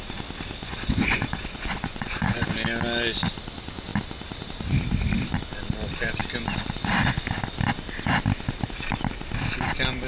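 Footsteps crunching on gravel and plant leaves brushed by hand: a run of irregular crunches and clicks, with a brief voice-like sound about three seconds in.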